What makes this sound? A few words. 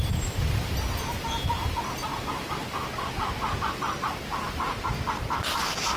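bird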